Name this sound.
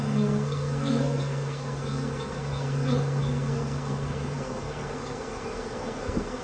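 honey bees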